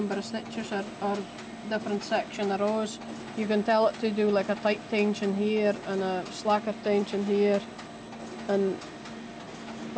This is Sandra Johnson and I talking about the differences between domestic knitting machines, hand knitting and industrial knitting machines. In the background, the shima machine churns on. This is where Sandra works as a linker; she also has a croft in Yell and her own flock of Shetland sheep. I loved meeting Sandra, who has a hand in every part of the wool industry here on Shetland, from growing the wool at the start, to seaming up knitted garments at the end.In this recording she also discusses her work as a freelance machine knitwear linker, and the work she did in this capacity. Recorded with Audio Technica BP4029 and FOSTEX FR-2LE.
Shetland, Shetland Islands, UK, August 2013